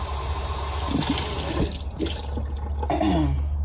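Kitchen tap running into the sink as baby bottles are rinsed, an even hiss of water with a few light knocks of the bottles.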